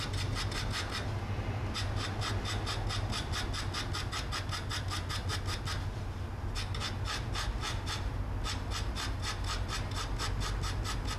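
Graphite pencil shading on drawing paper: quick back-and-forth hatching strokes, about five a second, that stop briefly twice.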